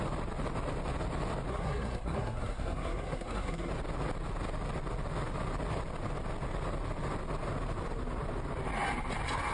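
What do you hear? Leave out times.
Loud, steady road and wind noise of a car driving at highway speed, heard from inside the car.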